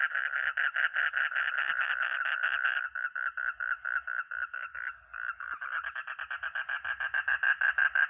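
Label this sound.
frog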